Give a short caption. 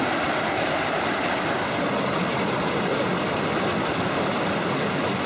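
A small rocky mountain stream running and splashing over stones, a steady rush of water that steps louder or softer several times.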